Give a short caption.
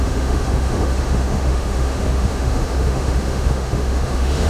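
Cessna light aircraft's engine and propeller running with a steady low drone.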